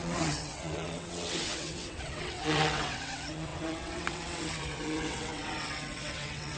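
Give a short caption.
Goosky S1 micro RC helicopter's electric motor and rotors running with a steady whirring hum that wavers a little in pitch.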